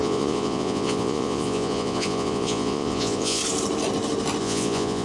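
A metal spoon clinking and scraping against a plate a few times during eating, the strongest clink about a third of half a second in. Underneath is a steady mechanical hum of indoor machinery.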